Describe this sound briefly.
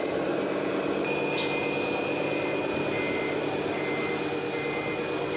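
Sound module of a radio-controlled MAN 8x8 tipper truck: simulated diesel engine rising and falling with throttle.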